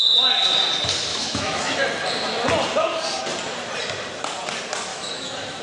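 Basketball game in a large, echoing gym: a steady high-pitched squeal lasting about a second at the start, then the ball's repeated bounces on the hardwood floor over the voices and shouts of players and spectators.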